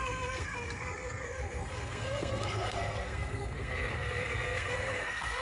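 Small electric motors of radio-controlled scale crawler trucks whining faintly as the trucks crawl over dirt and rock, the whine steadier from about three and a half seconds in, with a couple of sharp clicks, the clearest about two and a half seconds in.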